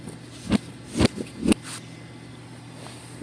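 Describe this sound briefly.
Handling noise from a phone being moved about.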